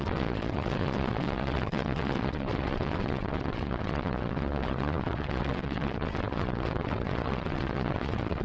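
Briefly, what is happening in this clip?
Wind rushing over an action camera's microphone while riding a Honda Forza 125 scooter, a steady, loud noise with the scooter's engine running underneath.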